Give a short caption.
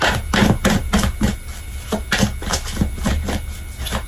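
A deck of tarot cards being shuffled overhand.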